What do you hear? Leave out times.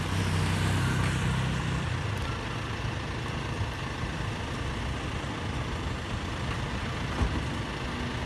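Rear-end loader garbage truck running at the roadside with traffic passing close by, a steady low engine hum.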